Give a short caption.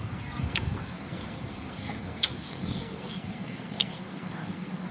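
Insects trilling steadily in grassland, with faint scattered bird chirps. Five or so sharp clicks are heard over it.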